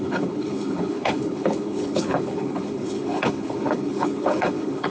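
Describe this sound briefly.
Maple and mahogany strips knocking against each other and the workbench as they are handled and pushed together, with short scraping and rubbing sounds between.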